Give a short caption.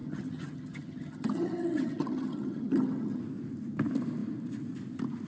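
Tennis rally on a clay court.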